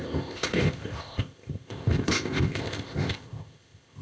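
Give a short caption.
A cardboard shipping box being handled and pulled at while something is taken out of it: scattered rustles, scrapes and knocks, with a couple of short pauses.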